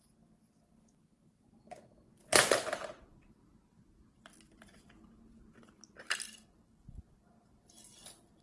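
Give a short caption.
Handling sounds while toppings go onto slime in a glass dish.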